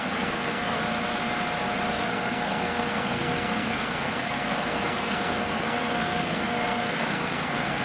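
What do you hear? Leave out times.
Eurocopter EC 155 helicopter running on the ground with its rotor turning: a steady, high-pitched whine from its twin turboshaft engines over the rotor and engine noise.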